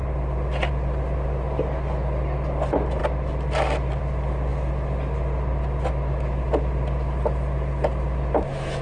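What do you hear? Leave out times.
Firebricks being set in place on an oven dome: scattered light knocks and clicks of brick on brick, about nine in all.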